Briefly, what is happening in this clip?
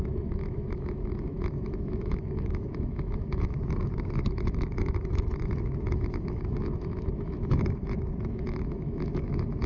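Steady rumble of a bicycle rolling fast, with frequent small rattles and clicks throughout.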